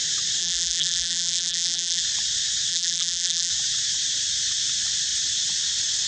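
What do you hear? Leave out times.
Steady, unbroken high-pitched drone of an insect chorus, with a few faint short chirps now and then.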